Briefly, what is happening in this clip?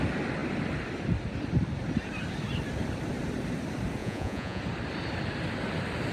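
Wind buffeting the microphone in uneven gusts over the wash of breaking ocean surf.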